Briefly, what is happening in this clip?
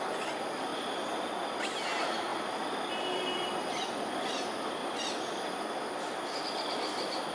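Steady insect chorus, a continuous high-pitched buzz over a constant outdoor hiss, with short chirps scattered throughout.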